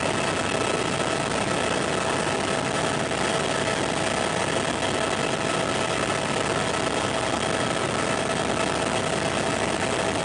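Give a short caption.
Helicopter in flight heard from inside the cabin.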